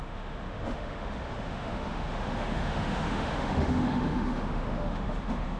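A vehicle passing, its noise swelling toward the middle and easing off, with a single sharp knock and a brief low hum about two-thirds through.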